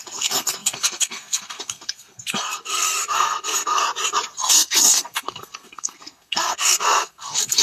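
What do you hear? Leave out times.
Close-miked eating sounds of a man chewing roasted meat pulled off the bone by hand: wet chewing, lip-smacking and heavy breathing through the mouth, in irregular, closely spaced bursts.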